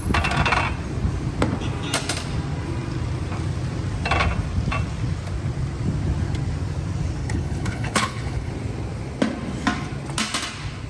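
Stainless-steel buckets and pots clanking and knocking several times, a couple of strikes briefly ringing, over a steady low rumble.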